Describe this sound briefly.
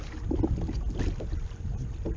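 Wind buffeting the microphone.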